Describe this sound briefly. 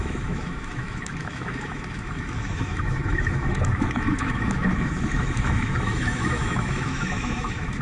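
Underwater ambience picked up by a dive camera: a steady low rumble and hiss, with a few brief brighter bursts along the way.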